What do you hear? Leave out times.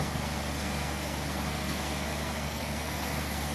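Large log bandsaw mill running with a steady, engine-like hum.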